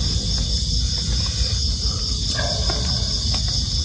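Crickets chirping in a steady, high-pitched night chorus, with a few faint small clicks and rustles from food being handled in plastic containers.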